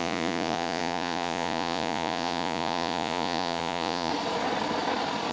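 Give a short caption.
Brass gas blowtorch burning steadily as its flame is played over the heat-shrink parts of an 11 kV XLPE cable termination to shrink them on.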